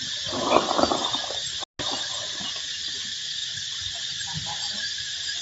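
Steady high-pitched chorus of insects. About half a second in there is a brief, louder rustling scrape lasting about a second, and the sound cuts out for a split second at about two seconds.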